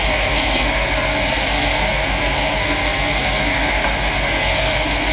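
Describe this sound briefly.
Fire engine's engine running steadily at a constant speed, powering the pump that feeds the hose lines.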